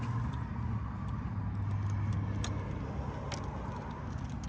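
Steady low rumble of busy highway traffic, with a few light clicks of a door's lever handle and deadbolt hardware being tried.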